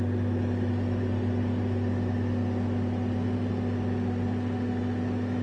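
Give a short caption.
CAT Challenger 55 tractor's diesel engine running steadily, heard from inside the cab.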